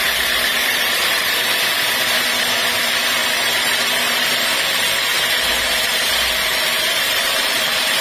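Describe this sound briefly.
Homemade band sawmill running steadily, its blade cutting lengthwise through a squared beam of waru gombong wood.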